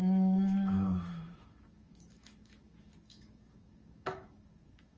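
A woman's long hummed "mmm" of enjoyment as she savours a bite of durian, held at a steady pitch for about a second and a half. Then quiet, with one small click about four seconds in.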